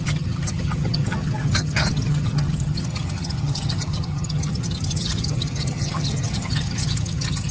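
Duck egg frying in hot oil in a wok, the oil sizzling with scattered crackles and pops as a ladle spoons oil over the egg, over a steady low rumble.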